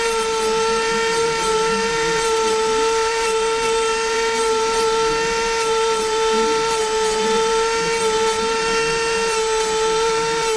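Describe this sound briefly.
Small Dremel-type rotary tool with a grinding wheel, running with a steady high-pitched whine while it lightly grinds the backs of band saw blade teeth to freshen their sharpness.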